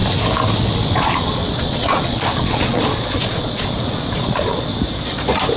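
Tibetan mastiff chewing a raw chicken carcass: faint, scattered crunches and clicks, with one sharper crack about two and a half seconds in.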